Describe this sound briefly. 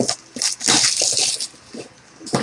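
Hands opening a Topps Triple Threads baseball card box and its packaging: plastic and foil wrapping crinkling and tearing, cardboard scraping, with scattered sharp clicks and knocks.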